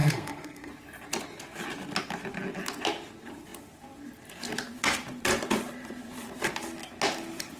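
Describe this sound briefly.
Scattered clicks, taps and rustles of hands working at a toy's cardboard and plastic packaging.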